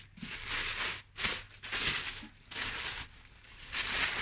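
Tissue paper crinkling and rustling in irregular bursts as it is pulled open and unwrapped from a gift item.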